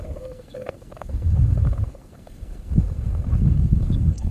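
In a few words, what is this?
quail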